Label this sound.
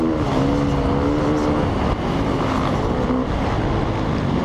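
dirt bike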